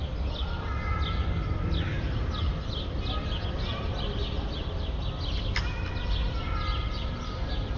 Bruno-Apitz-Straße, Berlin, Deutschland - within residential block
within a residental building block, sounds echoing between the walls, early evening ambience
(Sony PCM D50, DPA4060)